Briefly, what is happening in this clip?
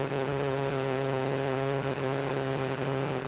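Electric motor and propeller of an FPV model plane running at steady throttle, a loud droning hum heard from on board.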